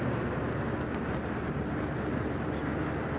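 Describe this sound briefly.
A dog panting in quick rhythmic breaths over a steady low rumble.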